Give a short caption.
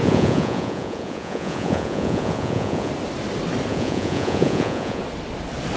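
Waves washing in.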